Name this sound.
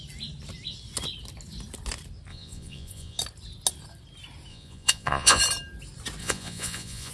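wok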